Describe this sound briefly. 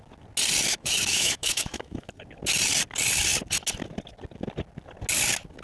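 Deck demolition work sounds in choppy, abruptly cut bursts: wooden deck boards scraping and rattling as they are pried up and tossed onto the pile.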